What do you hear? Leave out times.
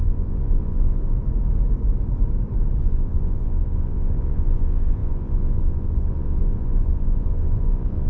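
Car cabin noise while driving: a steady low rumble of engine and tyres.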